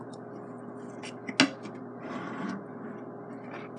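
Chewing a bite of steak close to the microphone: a few soft mouth clicks, the clearest about one and a half seconds in and another near the end, over a faint steady hum.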